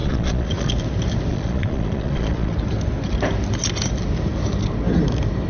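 Metal keys on a ring hanging from a transparent practice padlock jingling and clinking as the lock is handled and picked, in scattered light clinks with a busier, louder patch about three and a half seconds in. A steady low background hum runs underneath.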